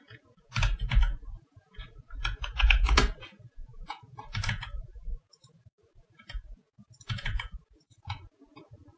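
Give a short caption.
Computer keyboard keys and mouse buttons clicking in irregular short runs as shortcuts are pressed, some keystrokes with a dull knock.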